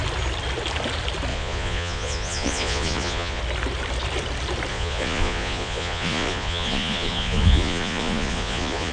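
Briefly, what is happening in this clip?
A stream of water running steadily, with a few short high chirps now and then.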